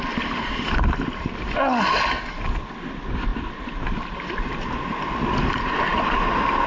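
Water sloshing and wind on the camera as an angler wades in the sea, with a sharp click about half a second in. From about two and a half seconds in comes a steady whir as the spinning reel is wound in.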